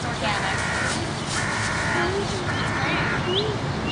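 A bird giving harsh, drawn-out calls, three of them about a second apart, with a few short higher chirps near the end.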